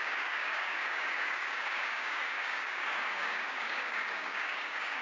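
Audience applauding, steady clapping.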